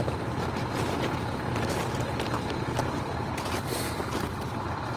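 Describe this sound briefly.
Heavy diesel truck engine idling steadily.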